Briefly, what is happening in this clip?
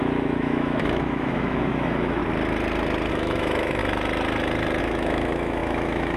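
Poulan Pro 24-inch two-stage snow blower's 208cc Briggs & Stratton engine running steadily while the machine clears deep snow.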